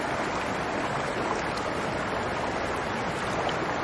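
Steady rushing of a shallow mountain creek flowing over rocks.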